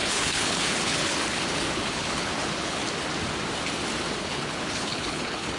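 Steady wind hiss with a few faint ticks; it sounds rather like rain.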